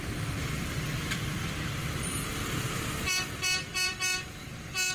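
Engines running with a low rumble, then a motorbike horn honks in quick short beeps: four about three seconds in, and a few more near the end.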